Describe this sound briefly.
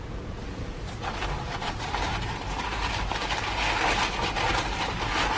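Shoe-box tissue paper crinkling and rustling as gloved hands lift and turn a running shoe in its box.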